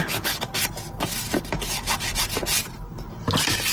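Foam ink blending tool rubbed over paper in short, irregular strokes, with the rustle of paper being handled; a louder flurry of strokes comes near the end.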